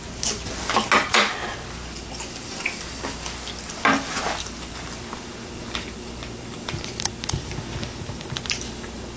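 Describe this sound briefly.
Stainless fork and knife clinking and scraping against a metal baking sheet while roast chicken is pulled apart.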